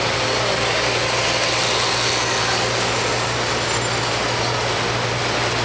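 Model freight train running past on layout track: a steady rolling rush of small wheels and motor over a constant low hum.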